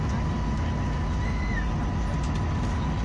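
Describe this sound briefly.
Steady low rumble of an airliner's cabin during landing, engine and airflow noise, with a thin steady whine running through it.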